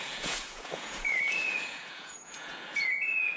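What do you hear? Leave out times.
Hunting dog's beeper collar sounding its point-mode call.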